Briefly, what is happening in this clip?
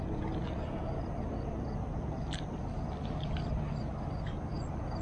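Wind rumbling on the camera microphone.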